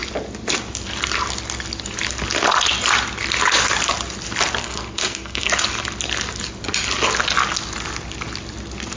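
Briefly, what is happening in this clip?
Hands kneading and stretching a large batch of wet, glossy slime in a glass bowl: sticky squelching.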